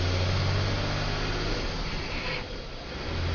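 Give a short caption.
Semi truck's diesel engine heard from inside the cab as it pulls and accelerates.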